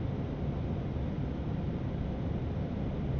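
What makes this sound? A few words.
airliner cockpit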